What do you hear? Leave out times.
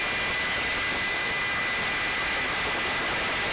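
Helicopter in flight heard from a camera on board at its open door: loud, steady engine and rotor noise with a steady high whine running through it.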